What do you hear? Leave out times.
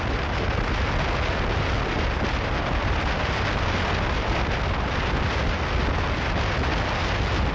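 Loud, steady rush of wind buffeting a motorcycle-mounted action camera's microphone while a Yamaha R15 rides at highway speed.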